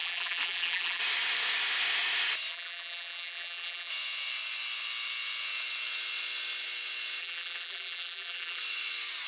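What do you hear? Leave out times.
Small four-stroke engine running hard, spinning the blade of a homemade vegetable and banana-stem cutter as greens are fed in and shredded.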